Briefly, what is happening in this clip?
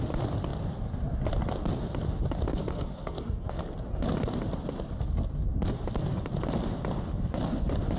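Aerial fireworks display: many shells bursting in quick succession, nearly without pause, a dense barrage of bangs.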